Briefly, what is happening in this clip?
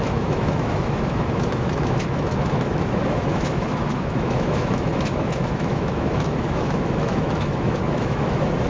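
Steady road and wind noise heard from inside a car's cabin, driving on a highway in high winds and blowing snow, with a low engine and road hum and scattered faint ticks.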